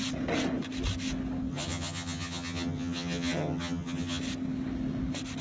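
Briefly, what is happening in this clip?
Hand nail file rasping across an artificial nail tip in quick, steady back-and-forth strokes, shaping the nail.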